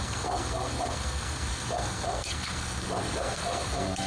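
A metal spatula clinks against a metal wok as chicken pieces begin to be stirred, sharply twice in the second half, over a steady low hum and light sizzling.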